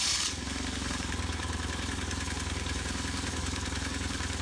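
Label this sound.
motorcycle engine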